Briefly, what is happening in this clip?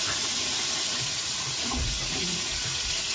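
Bathroom sink tap running steadily while hands are washed and rinsed under the stream.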